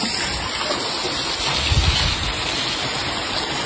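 Pond aerator churning water: a steady rushing splash, with a few low swells about two seconds in.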